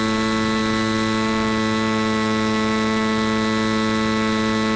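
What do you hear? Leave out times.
Steady electrical hum with many evenly spaced overtones and a hiss of static, from the audio channel of an analog FPV video link.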